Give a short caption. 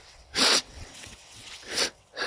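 A man breathing heavily in quick, gasping breaths, a few of them voiced.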